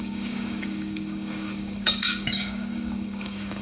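A quick double clink with a short ring about halfway through, as a paintbrush is knocked against hard watercolour gear while a round brush is swapped for a flat one. A steady low hum runs underneath.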